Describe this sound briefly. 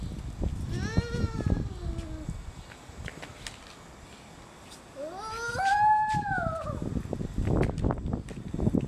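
Young children squealing and calling out in play, in short high voices that rise and fall, with a few long drawn-out shrieks. A low rumble on the microphone comes and goes.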